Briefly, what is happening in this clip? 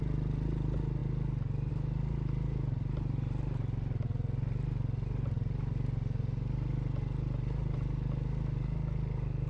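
Motorcycle engine running steadily, heard close up from the bike carrying the camera.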